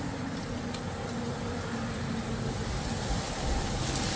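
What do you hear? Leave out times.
Storm wind gusting, with a distant tornado siren's tone wavering faintly underneath it, fading in and out.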